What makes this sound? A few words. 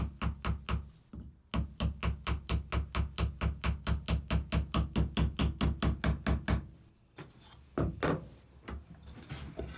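hammer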